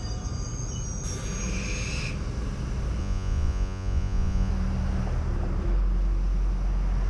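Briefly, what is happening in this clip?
South Shore Line electric commuter train slowing to a stop.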